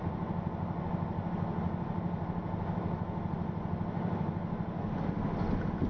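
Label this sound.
bus engine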